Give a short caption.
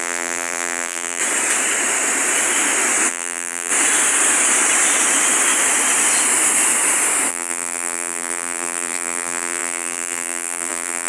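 Muddy storm runoff rushing down a hillside gully after intense rain: a steady, even roar of water.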